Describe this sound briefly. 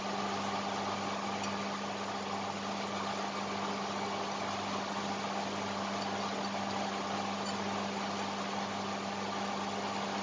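Steady drone of running machinery, with a strong low hum and a dense hiss above it, unchanging throughout.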